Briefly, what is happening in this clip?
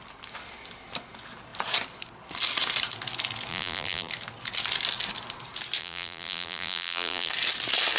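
Plastic wrapper of a Topps Mega Match Attax trading-card pack being crinkled and torn open by hand.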